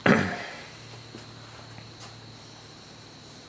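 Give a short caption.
A homemade pulse motor running quietly on its run capacitors: a steady low hum with a faint, steady high whine.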